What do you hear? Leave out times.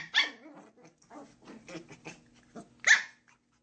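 Small white puppies play-fighting.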